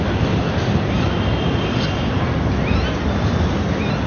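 Mynas calling faintly: a scattering of short chirps and rising whistles, with one held whistle about a second in.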